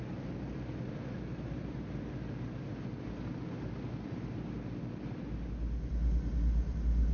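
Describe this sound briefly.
Avro Shackleton's Rolls-Royce Griffon V12 piston engines running steadily on a ground run, driving contra-rotating propellers, with a deep, even multi-toned drone.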